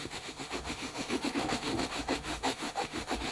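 Pencil colouring in on paper: faint, quick back-and-forth scribbling strokes, about five or six a second.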